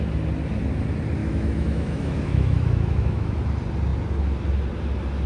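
Low rumble of an approaching CC206 diesel-electric locomotive, swelling about two and a half seconds in and again near the end, over a steady hiss of road traffic.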